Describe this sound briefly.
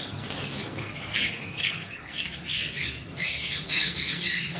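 Many small cage birds, budgerigars among them, chirping and twittering in a dense, continuous chorus.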